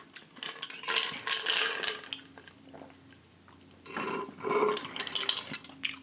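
Ice and glass clinking: ice cubes rattling in a glass mason jar as it is handled and picked up, in two spells of clatter with a quieter gap between.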